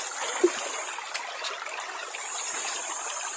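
River water running shallow over rocks, a steady rushing hiss that dips briefly about halfway through.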